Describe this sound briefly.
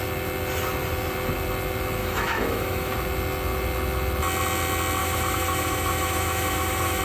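HVAC equipment running with a steady motor hum made of several even tones, its sound shifting abruptly a few times.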